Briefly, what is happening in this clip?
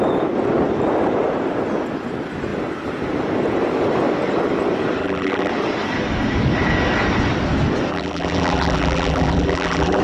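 Twin GE90 jet engines of a Boeing 777-300ER running as it taxis: a steady rush with a faint high whine over it.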